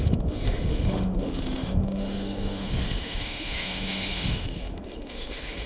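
Spinning reel being wound in, its gears whirring steadily as line is retrieved, over a steady low hum that fades out partway through.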